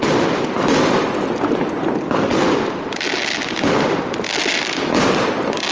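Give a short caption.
Aerial fireworks barrage: shells launched and bursting in quick succession, the booms following one another closely without a break.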